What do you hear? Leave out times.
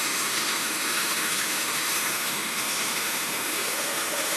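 Hot water running steadily from a kitchen tap onto a plate holding sliced vegetables in a plastic bag, splashing and spilling over the edge into the sink.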